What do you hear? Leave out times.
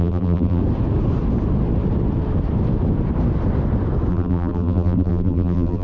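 Steady rush of wind and road noise from a car driving, heard from a camera mounted on the front of the car, with wind buffeting the microphone.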